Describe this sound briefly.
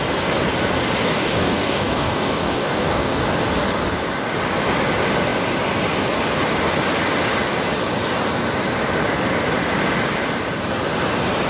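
Lake Michigan waves breaking and washing up a sandy beach: a steady surf noise.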